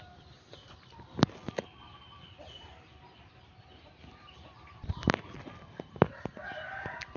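Domestic chickens clucking, with a rooster crowing near the end, over several sharp knocks.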